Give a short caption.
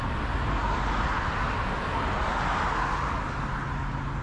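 Road traffic: a car passing by.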